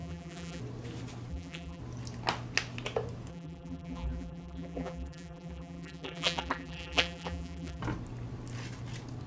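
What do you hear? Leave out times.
Close-up eating of crispy fried food.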